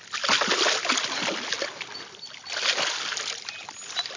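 Hooked largemouth bass thrashing at the water's surface beside a kayak, splashing in irregular bursts, with another burst of splashing around three seconds in as it is scooped into a landing net.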